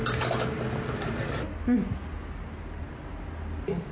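Stainless steel funnel and glass jar clinking and scraping several times in quick succession as the funnel is lifted off a jar filled with tomato pulp and set down, over a steady low hum.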